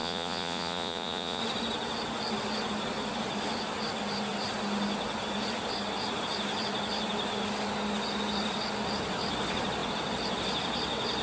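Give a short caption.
Insects calling faintly: rapid high-pitched pulsing chirps.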